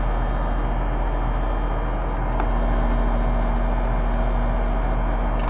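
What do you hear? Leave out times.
Central air conditioner condensing unit running steadily: compressor hum and condenser fan.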